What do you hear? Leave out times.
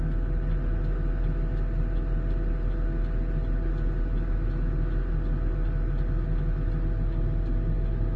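Rotary snowplow truck's engine and snow blower running steadily as it clears deep snow, an even low drone that does not change.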